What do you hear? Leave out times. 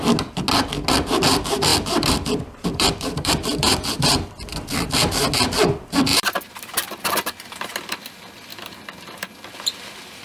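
A bare hacksaw blade, held in the hand, sawing through an old plastic inline fuel filter in quick back-and-forth strokes.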